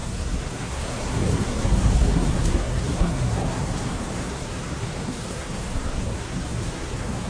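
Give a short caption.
Steady rain with rolls of thunder.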